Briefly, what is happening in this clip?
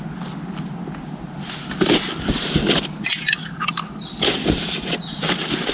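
Horseradish sauce being spooned from a jar and spread on bread rolls: faint, scattered clicks and scrapes of a metal spoon on the rolls and jar, with a plastic bag rustling.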